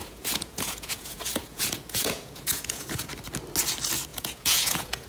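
A deck of tarot cards being shuffled by hand: a run of soft, irregular card flicks and rustles.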